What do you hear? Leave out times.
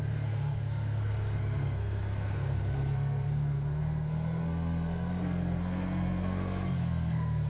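Off-road vehicle engine running under way on a sandy trail, heard from inside the vehicle.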